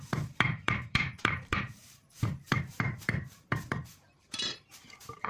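A hand-held blade chopping into a green wooden stick resting on a wooden plank, carving it to a point: quick, sharp strikes about three a second, with a short pause about halfway through.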